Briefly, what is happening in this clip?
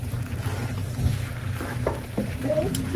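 Noodles sizzling in a hot nonstick pan as they are tossed with two forks, the metal tines clicking and scraping against the pan now and then.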